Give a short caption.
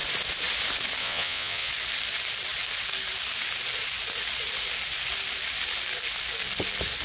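Beef short ribs searing on a hot iron griddle: a steady sizzling hiss.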